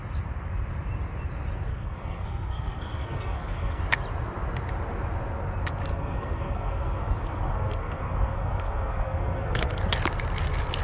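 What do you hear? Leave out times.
Outdoor ambience: a steady low rumble, with faint high chirps scattered through and a thin, steady high-pitched tone.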